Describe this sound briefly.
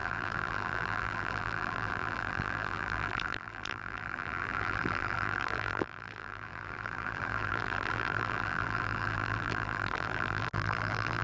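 Gill net being handled in a small wooden boat: scattered light clicks and knocks as the net is pulled and piled into the hull, over a steady background hum.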